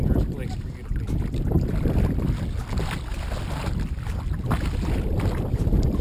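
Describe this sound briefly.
Wind buffeting the microphone and small waves slapping against a kayak's hull at sea, with a few sharp knocks.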